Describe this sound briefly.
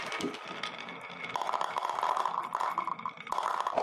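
Several marbles rolling and clattering along a wavy groove in a wooden board: a continuous rattle of rapid clicks and scraping as they knock against each other and the wood.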